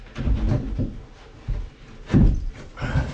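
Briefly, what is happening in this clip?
A sheet of marine plywood being shifted and knocked against the boat's wooden beams and frames as it is test-fitted: a few dull wooden thumps.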